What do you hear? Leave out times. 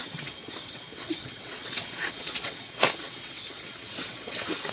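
A man chewing a mouthful of rice.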